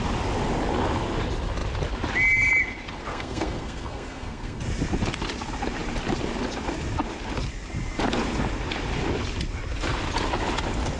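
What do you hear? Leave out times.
Mountain bike running fast down a rough downhill trail: constant rattling and knocking of the bike over bumps and roots, with wind blowing on the microphone and a few brief high squeaks.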